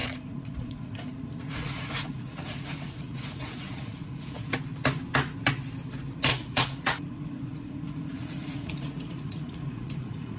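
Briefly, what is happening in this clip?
Raw beef wrapped in a paper towel being handled and struck hard by hand to press out the blood.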